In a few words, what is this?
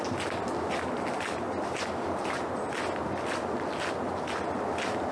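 footsteps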